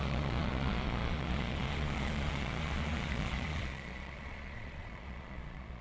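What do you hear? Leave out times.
Tokaido Shinkansen trains passing through the station at high speed.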